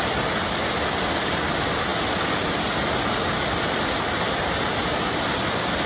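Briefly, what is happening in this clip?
Rushing water: a steady, even rush with no breaks or changes.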